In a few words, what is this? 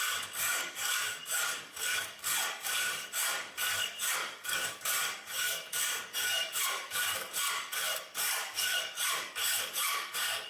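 hacksaw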